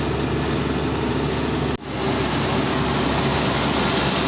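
Truck engine running steadily, heard from inside the cab while driving slowly, with a low hum and road noise; the sound cuts out for an instant about two seconds in.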